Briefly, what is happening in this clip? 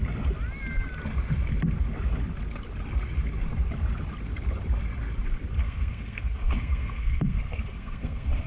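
Blue plastic tandem kayak on the water.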